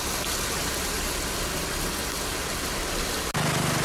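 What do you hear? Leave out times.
Floodwater rushing and splashing as a vehicle wades through deep water over a road.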